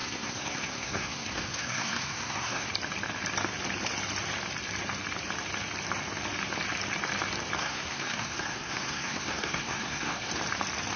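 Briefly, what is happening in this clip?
Chicken pieces deep-frying in a pot of hot oil: a steady sizzle and bubbling, dotted with fine crackles.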